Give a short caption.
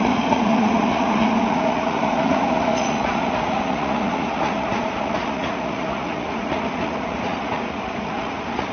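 A long goods train of covered freight wagons rolls past.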